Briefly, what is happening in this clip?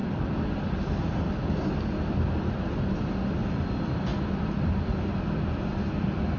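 London Underground S8 stock train running at speed, heard from inside the carriage: a steady low rumble with a few faint clicks.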